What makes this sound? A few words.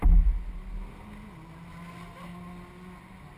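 kart engine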